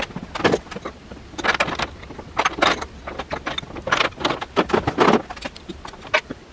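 Change gears on the end gear train of a Weiler LZ280 lathe being taken off and refitted by hand: an irregular run of metallic clinks and knocks.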